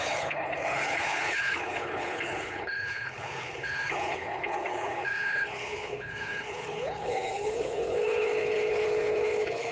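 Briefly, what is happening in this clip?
Huina remote-control toy wheel loader backing up, its sound module playing a reversing beeper over a simulated engine drone.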